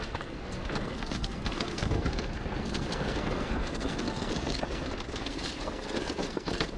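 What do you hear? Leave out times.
Downhill mountain bike rolling down a rough trail: loud crunching of tyres on dirt and gravel, with wind buffeting the microphone.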